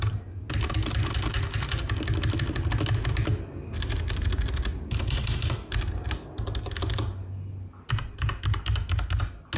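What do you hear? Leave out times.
Cosmic Byte CB-GK-18 Firefly mechanical keyboard with Outemu red switches being typed on fast in bursts of clacking keystrokes.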